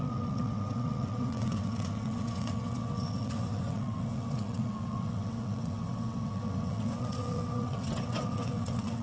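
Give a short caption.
Diesel engine of a tracked excavator running steadily under load, with a high, slightly wavering whine over the low hum.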